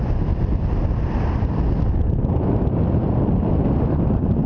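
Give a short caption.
Wind rushing over the camera microphone in paraglider flight.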